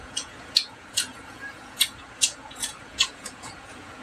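Close-up eating sounds: wet lip smacks and mouth clicks from chewing soft kinunot and rice, short sharp smacks at irregular spacing, about two a second.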